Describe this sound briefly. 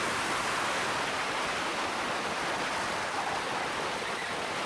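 Heavy wind rush on the microphone of a homemade microlight trike in flight, over the running of its Polini Thor 250 single-cylinder two-stroke engine and pusher propeller.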